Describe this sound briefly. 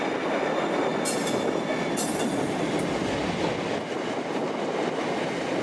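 A Class 57 diesel locomotive passes at speed with two unpowered Class 365 electric units in tow, heading for scrap, making a steady rolling rumble of wheels on rail.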